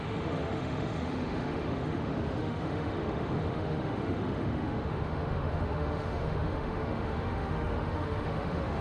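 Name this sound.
jet aircraft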